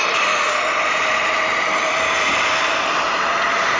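Radio-controlled scale model semi-truck driving, a steady whine that holds the same pitch throughout.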